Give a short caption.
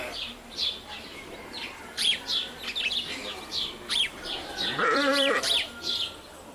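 Small birds chirping steadily, with farmyard animal calls, such as a rooster crowing, breaking in several times.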